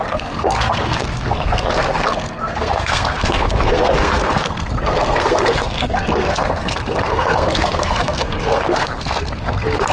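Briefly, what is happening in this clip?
Kayak paddle strokes on open water: irregular splashing and dripping as the paddle blades dip in and pull, with water lapping against the hull.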